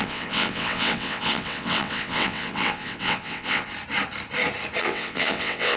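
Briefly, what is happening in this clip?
Crosscut handsaw of about 7 or 8 teeth per inch cutting across the grain of a board in steady back-and-forth strokes, its knife-like teeth slicing the fibres cleanly and with little effort.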